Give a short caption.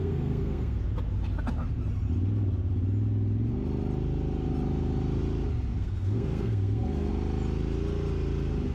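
Side-by-side UTV engine revving up and down again and again under changing throttle.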